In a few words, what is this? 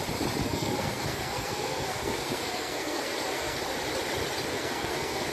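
wind and river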